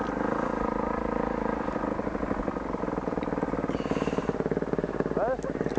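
Enduro motorcycle engine running steadily at low revs as the bike moves slowly along a dirt trail. Near the end a person's voice calls out a few short times.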